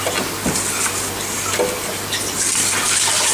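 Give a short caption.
Light clicks and taps of small plastic bottle caps being handled and set down on the metal coil of an electric hotplate by gloved hands.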